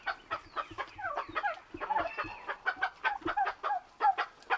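Poultry clucking, turkeys with a bantam hen among them: a rapid, unbroken run of short calls, several a second, many sliding down in pitch.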